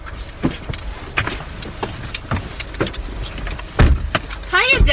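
Inside a car cabin, with a low steady rumble, a car door shuts with a heavy thump about three and a half seconds in, after scattered clicks and rustling. A second, softer thump follows, and excited voices rise near the end.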